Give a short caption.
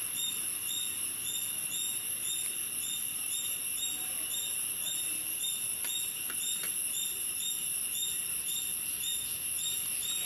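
Insects chirping in a steady, evenly pulsing high drone.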